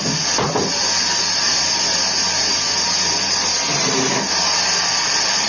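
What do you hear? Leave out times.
Sawmill saw running and cutting through a log slab, a steady hissing noise.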